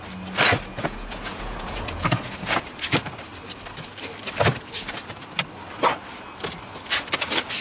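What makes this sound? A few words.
hand saw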